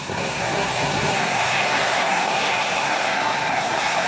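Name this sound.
water jetter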